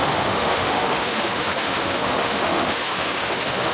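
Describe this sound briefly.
Gyroplane in flight: the steady drone of its engine and propeller under a heavy rush of wind on the microphone. The engine note swells and fades a few times.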